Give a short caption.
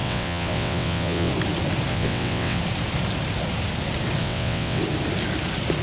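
Falling snow pattering steadily, with scattered faint ticks.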